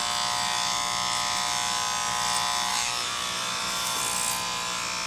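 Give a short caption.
Electric hair clippers running steadily.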